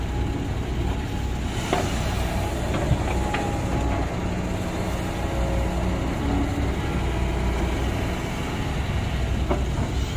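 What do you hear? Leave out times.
Kobelco hydraulic excavator's diesel engine running steadily as it loads a dump truck, with several short bursts of soil dropping from the bucket into the steel truck bed.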